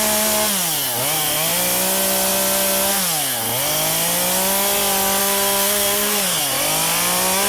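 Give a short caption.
Stihl MS193 C top-handle two-stroke chainsaw carving into a log at high revs.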